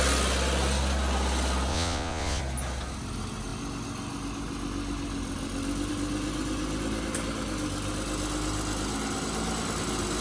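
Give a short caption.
Mahindra 4x4 jeep engine running as the jeep crawls through deep mud ruts.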